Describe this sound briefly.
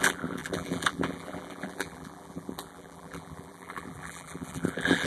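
Metal lawn-chair legs sliding and scraping across pool ice.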